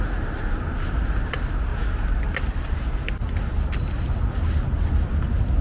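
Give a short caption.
Steady low rumble of road traffic, with a handful of sharp clicks scattered through it.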